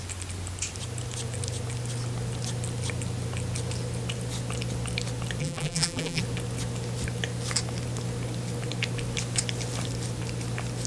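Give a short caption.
A cat licking a lickable puree treat from a squeeze tube: soft, scattered wet licking and smacking clicks.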